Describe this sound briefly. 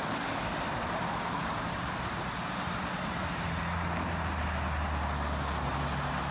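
Jet airliners on final approach, the loudest a Southwest Boeing 737-700 passing low overhead.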